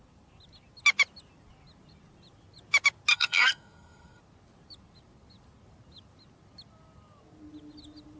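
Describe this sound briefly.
Chicks peeping softly and repeatedly, with a few short, sharp, loud calls.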